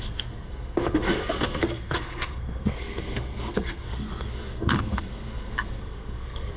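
Cards and a board-game box being handled: light rustles and taps, busiest about half a second in, with one sharp tap about four and a half seconds in.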